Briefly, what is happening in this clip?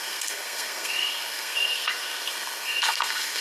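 Outdoor ambience: a faint steady hiss with a few light clicks or knocks, and several short, high calls, each held at one even pitch.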